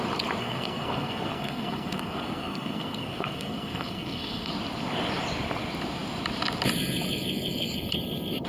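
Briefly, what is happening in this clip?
Small lake waves lapping against a dock and shore: a soft, steady wash with scattered little splashes and ticks.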